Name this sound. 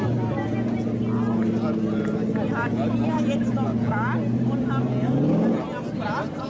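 car engine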